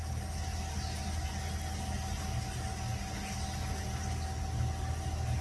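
Steady low hum of an idling engine, with a thin steady high tone above it.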